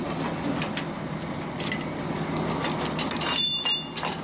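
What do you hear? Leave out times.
Kenworth dump truck's diesel engine idling steadily.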